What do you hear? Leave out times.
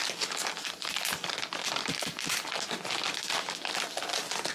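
A plastic shipping mailer being crinkled and torn open by hand: a dense run of crackles.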